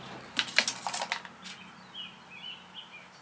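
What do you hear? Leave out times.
Small objects being handled and set down on a tabletop, a few sharp clicks and knocks, the loudest late on. Faint bird chirping runs in the background.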